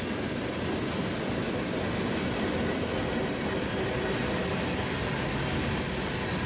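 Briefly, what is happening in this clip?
Freight train cars rolling steadily past, steel wheels rumbling on the rails.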